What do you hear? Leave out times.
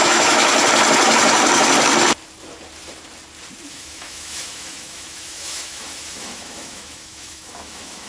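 Gouge cutting a large wooden bowl blank spinning on a Oneway lathe.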